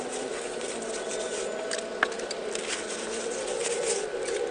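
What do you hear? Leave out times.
A hand smearing wet mud slurry over an earthen floor: faint wet squishing with a few sharp clicks.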